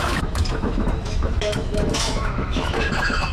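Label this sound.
water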